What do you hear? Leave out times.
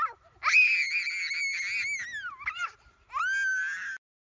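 A young child screaming.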